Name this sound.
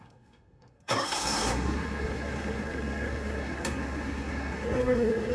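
forklift engine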